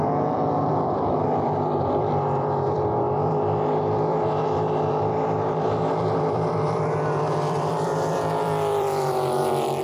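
Jet drag boats racing past at full throttle with rooster tails of spray. The engine note is loud and steady with several pitched layers. It climbs at the start and drops in pitch near the end as the boats go by.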